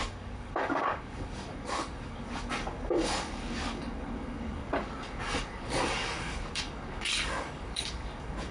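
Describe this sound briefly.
Scattered, irregular clanks, knocks and sharp clicks from hand tools and parts being worked loose while a car interior is stripped.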